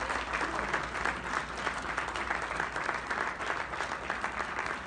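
Audience of banquet guests applauding steadily: a dense patter of many hands clapping.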